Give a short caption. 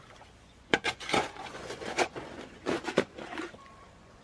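Shovel scraping into loose soil and dumping it into a post hole to backfill around a wooden post, with a run of irregular scrapes, knocks and thuds of dirt and stones.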